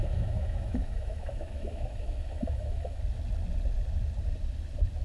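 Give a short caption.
Underwater sound through a camera housing.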